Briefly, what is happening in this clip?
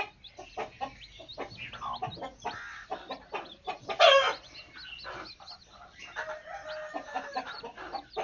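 A brood of newly hatched chicks peeping continuously in quick, high calls, with the mother hen clucking among them and letting out three loud drawn-out calls spread through the stretch.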